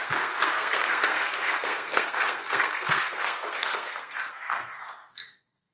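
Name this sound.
applause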